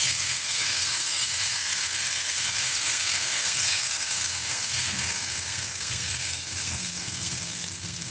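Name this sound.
frying batter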